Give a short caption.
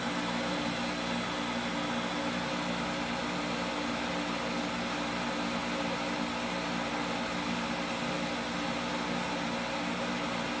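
Household well water pump motor running steadily, a constant mechanical hum with several steady tones, with no cut-out or restart.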